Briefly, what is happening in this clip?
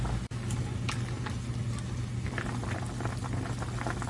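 Soy-braised chicken stew boiling hard in a stainless steel pot: a dense, steady crackle of bubbling over a constant low hum.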